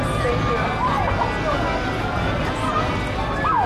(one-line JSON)
{"date": "2010-09-05 05:00:00", "description": "Near the carousel at the Bay Beach amusement park.", "latitude": "44.53", "longitude": "-87.98", "altitude": "177", "timezone": "America/Chicago"}